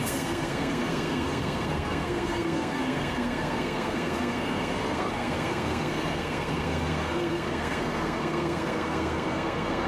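Avanti West Coast Class 390 Pendolino electric train running past along the platform: a steady rumble of wheels on rail with a faint wavering hum and one sharp click just after the start.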